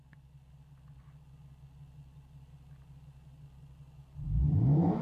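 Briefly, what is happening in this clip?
Nissan 370Z's V6 running through a track-spec dual catback exhaust.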